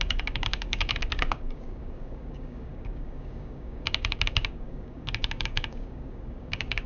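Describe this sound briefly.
Typing on a KBDfans 60% custom mechanical keyboard with lubed Tecsee Neapolitan Ice Cream tactile switches (POM stems) and pudding keycaps.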